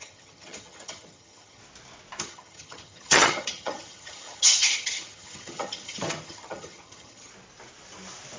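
Hand work inside a car door: a utility knife slitting the plastic vapor barrier and the barrier and rods being pulled about. It comes as a few scattered rustles and clicks, the loudest about three and a half and five seconds in.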